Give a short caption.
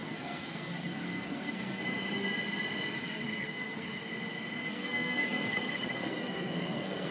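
Southern Class 377 Electrostar electric multiple unit accelerating away from a station as it passes close by. Its traction equipment whines with steady high tones over wheel-on-rail rumble, a lower tone slowly rising as it gathers speed, and it grows louder throughout.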